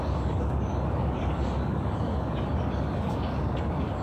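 Steady low outdoor background rumble, with a few faint ticks.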